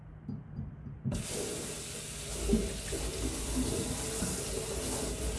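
Kitchen tap turned on about a second in, after a couple of light knocks: water runs steadily from the tap onto a plastic colander and into a stainless steel sink.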